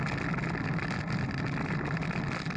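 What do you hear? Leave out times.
Steady rumble and rush of a bicycle riding along, with wind on the microphone; it holds an even level with no breaks.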